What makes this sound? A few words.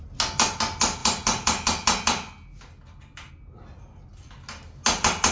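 ratchet wrench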